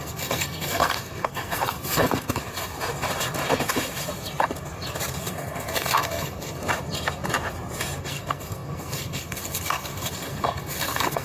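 Dry red dirt clods crumbling and crunching between the fingers, with loose soil trickling and falling into a plastic tub. Scattered sharp crackles and small knocks run throughout, the loudest a little under two and a half seconds in.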